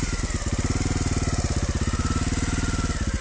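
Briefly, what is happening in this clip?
Trials motorcycle engine running at low revs, its note rising and falling gently with small openings of the throttle.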